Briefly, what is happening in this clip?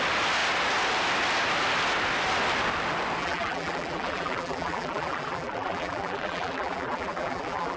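Loud wind rush over a wingtip-mounted GoPro on a model plane in flight, with the plane's supercharged YS 115 four-stroke model engine running underneath.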